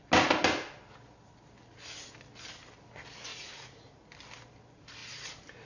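A short clatter of a bowl being set down on the counter about half a second in, then softer swishing strokes, about one a second, of a rubber spatula stirring flour into thick cake batter in a plastic mixing bowl.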